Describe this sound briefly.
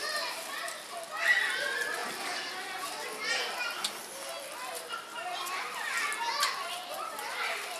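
Children playing, with several young voices talking and calling out over one another.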